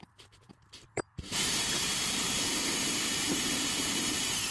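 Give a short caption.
Light metal clicks and taps.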